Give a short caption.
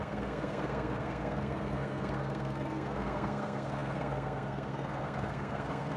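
Helicopter hovering overhead with a tower section slung beneath it on a long line: a steady rotor beat under an even engine hum, which holds at one level throughout.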